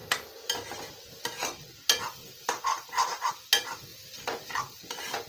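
A metal spatula scraping and clinking against a metal kadhai as scrambled egg bhurji is stirred, in irregular sharp strokes several times a second. A faint sizzle of frying runs underneath.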